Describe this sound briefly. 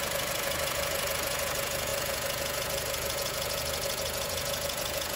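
Honda Civic Type R FN2's 2.0-litre K20 i-VTEC four-cylinder engine idling steadily, heard up close over the open engine bay.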